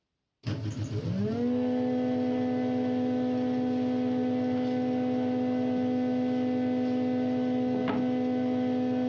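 Woodworking jointer (surface planer) switched on: its motor and cutterhead spin up with a rising whine over about a second, then run with a steady hum. Near the end a hissing rasp joins in and the tone sags slightly as a board is fed across the cutterhead.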